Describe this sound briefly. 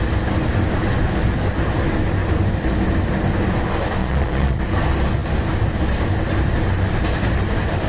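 Diesel locomotive running at speed, heard from its front end: a steady engine and running noise with the wheels clicking over the rail joints.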